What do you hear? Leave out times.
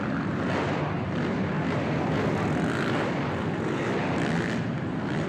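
Several racing quad (ATV) engines revving hard together, their pitch repeatedly rising and falling with the throttle as they race over the dirt jumps; loud and continuous.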